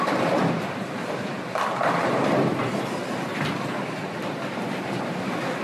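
Bowling alley noise: bowling balls rolling down the lanes with a steady rumble, and a sudden crash of pins about one and a half seconds in.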